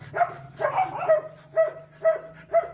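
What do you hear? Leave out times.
Rottweilers mating.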